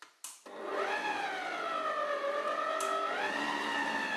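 Electric stand mixer with a wire whisk running, mixing whipped cream and Greek yogurt: a steady motor whine that starts a little under half a second in, just after two short clicks. Its pitch sags slowly and rises again about three seconds in.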